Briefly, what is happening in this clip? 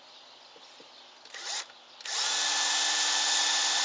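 Cordless drill with a short blip of the trigger.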